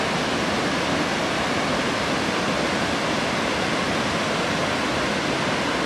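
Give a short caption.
Waterfall cascading over rock: a steady, even rush of falling water that does not change.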